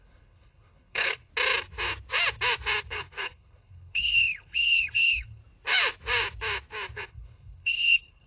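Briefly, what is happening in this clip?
Reyoka duck calls blown by mouth. First come quick runs of short, harsh quack-like notes.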